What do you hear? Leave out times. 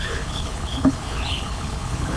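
Small songbirds chirping: many short, high chirps and quick sliding calls scattered throughout, busiest between about a quarter and half way through.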